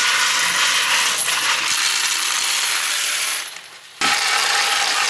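Spent brass cartridge cases jingling and clattering against each other in a steady metallic shower. The sound breaks off for about half a second around three and a half seconds in, then starts again.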